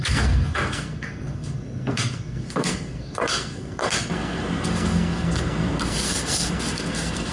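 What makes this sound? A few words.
knocks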